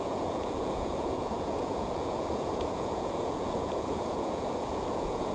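Steady rushing noise of water pouring over a river weir.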